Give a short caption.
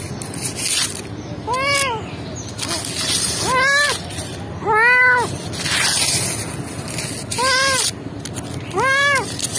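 Kittens mewing.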